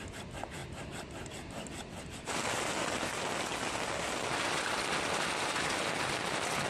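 A small hand saw cutting a wooden pole in quick back-and-forth strokes, about five a second. About two seconds in, this gives way to the steady hiss of heavy rain, which grows louder near the middle.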